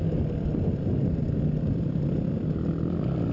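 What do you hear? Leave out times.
KTM dual-sport motorcycle engine heard from on board, first running steadily at speed under a heavy rush of wind noise.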